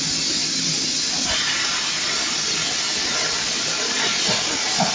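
Plasma cutter torch on an ArcDroid CNC robot: the compressed air hisses steadily through the torch, and about a second and a half in the arc strikes and the torch begins cutting steel plate with a steady hiss.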